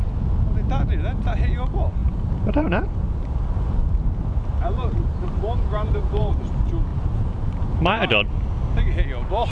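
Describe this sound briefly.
Wind buffeting the microphone: a loud, steady low rumble. Short bits of men's voices break through now and then.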